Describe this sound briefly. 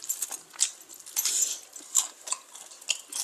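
Close-miked eating sounds: irregular wet chewing, lip smacks and mouth clicks as rice and curry are eaten by hand. They start abruptly after a moment of silence.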